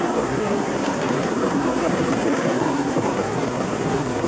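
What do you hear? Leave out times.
Steady road and wind noise inside a car cruising on a highway.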